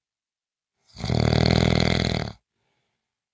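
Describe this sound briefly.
A person snoring in a steady rhythm.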